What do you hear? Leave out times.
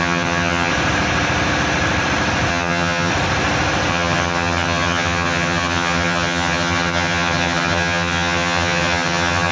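Steady hum of a running PVC cable extrusion and coiling line, with several held machine tones.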